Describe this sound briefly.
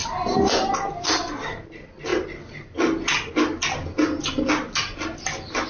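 Close-miked chewing of a mouthful of raw cucumber.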